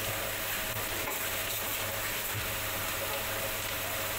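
Gallo pinto (rice and beans) frying in oil in a pan, a faint steady sizzle, with a few light ticks.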